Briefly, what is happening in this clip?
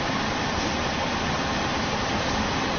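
Steady hiss with a low rumble underneath: constant background noise, with no speech and no distinct events.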